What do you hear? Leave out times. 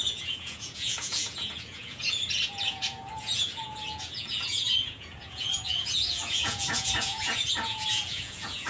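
Pigeons flapping their wings and pecking at seed scattered on a tiled floor, a run of quick irregular clicks and flutters. Short bird calls come in now and then.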